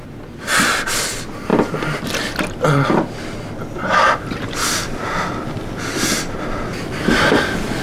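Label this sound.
crying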